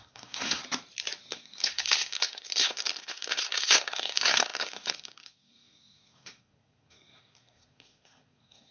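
Foil wrapper of a Magic: The Gathering booster pack being torn open and crinkled, a dense crackle for about six seconds. After it stops there are only faint clicks of cards being handled.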